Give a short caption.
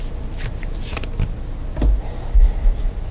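Football trading cards being handled and flipped through one by one: an uneven string of light clicks, slides and soft taps as the cards are moved against each other and set down.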